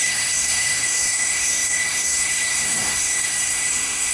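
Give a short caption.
Electric nail drill (e-file) running at a steady speed with a high whine, its flame-shaped bit rubbing along the cuticle and nail folds.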